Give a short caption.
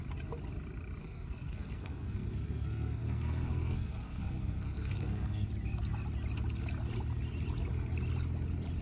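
Water trickling and splashing quietly around a small wooden fishing boat, over a steady low rumble.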